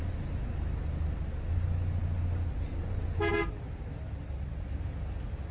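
Steady low rumble of vehicle engines in street traffic, with one short vehicle horn toot about three seconds in.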